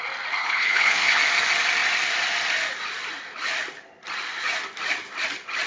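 RC crawler's geared drivetrain and two-speed transmission, driven by a Hobbywing Quicrun Fusion brushless motor, spun up with the wheels off the ground. The gears run up over about a second and hold for a few seconds, then come several short throttle blips near the end.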